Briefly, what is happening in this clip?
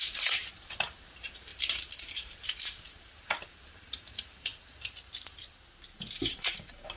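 Scattered brief rustles, scrapes and clicks of food being handled, with near-silent gaps between them.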